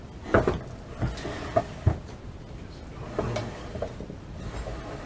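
Rummaging among tools and hobby items on a workbench: a scattered series of knocks and light clatters, the loudest about half a second in.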